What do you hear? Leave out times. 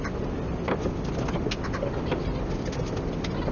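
A paintbrush and stained wooden pieces handled on a workbench: a few sharp knocks and taps over low background noise.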